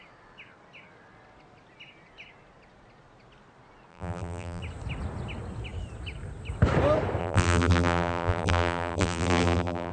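Small birds chirping in short repeated calls. Then, in the second half, a quick series of shotgun shots, each trailing off in an echo.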